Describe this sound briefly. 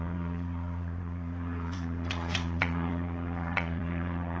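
Steady low machine hum in the workshop, with a few light metallic clicks and taps as drill press parts are handled and fitted.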